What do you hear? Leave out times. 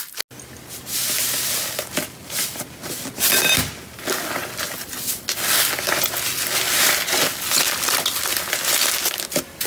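Hands squeezing, stretching and kneading slime, making sticky crackling, popping and tearing sounds.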